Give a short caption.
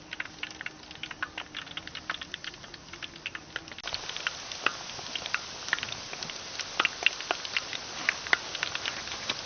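Battered chicken pieces deep-frying in hot oil in a large wok, crackling with a steady run of small, irregular pops.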